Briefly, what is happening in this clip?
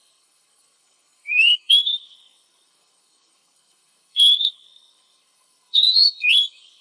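Female oriental magpie-robin calling.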